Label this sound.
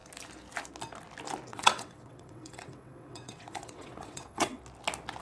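slime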